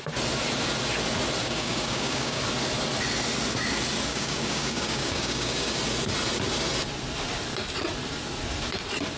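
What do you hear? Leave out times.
Meat sizzling on a hot grill, a steady hiss, with several sharp clicks and clinks through it.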